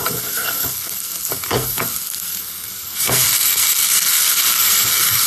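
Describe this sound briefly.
Diced carrots and onions sizzling in hot oil in a saucepan.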